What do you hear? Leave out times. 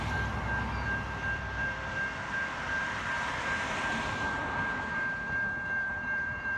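Railroad crossing bell ringing steadily as a Canadian National freight train approaches.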